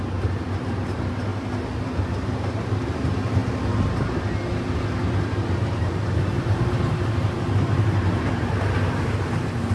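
Casey Jr. Circus Train ride cars rolling along the track: a steady low rumble of the moving train.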